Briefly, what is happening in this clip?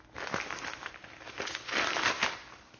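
Paper mailer package being handled and opened by hand, with crinkling and crackling paper in uneven bursts.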